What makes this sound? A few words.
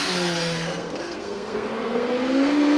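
race car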